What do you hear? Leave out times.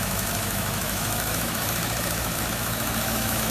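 Heavy diesel engines of a Caterpillar excavator and a dump truck running steadily while the excavator loads soil into the truck.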